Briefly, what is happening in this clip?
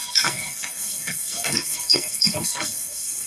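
A cloth being rubbed across a whiteboard to erase it: irregular wiping strokes, a few of them louder, with short high squeaks as the cloth drags on the board.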